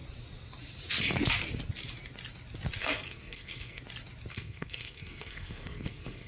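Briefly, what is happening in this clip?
Maine Coon kittens biting and tugging at a dried chew strip: crisp crackling and crunching in short scattered bursts.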